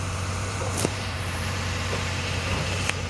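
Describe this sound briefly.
Railway turntable turning with the steam locomotive C58 363 aboard: a steady low mechanical hum.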